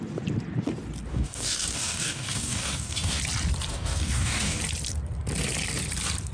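A sponge soaked in thick pine cleaner solution being squeezed over a bucket, the liquid trickling and crackling back in. It comes in two runs: a long one starting about one and a half seconds in and a shorter one near the end, after a brief pause.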